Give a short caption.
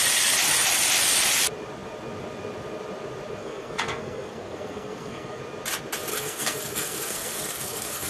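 Semi-automatic (MIG) welding arc hissing while tacking a steel square-tube frame, in three long runs that start and stop abruptly.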